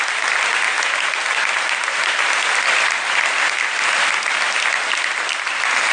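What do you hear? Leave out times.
Large audience applauding, many hands clapping at once.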